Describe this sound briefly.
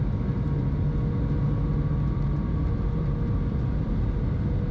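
Airliner cabin noise inside an Airbus A319 descending on approach: a steady low rush of airflow and engines with a constant mid-pitched engine hum over it.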